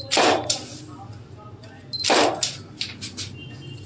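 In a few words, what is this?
camera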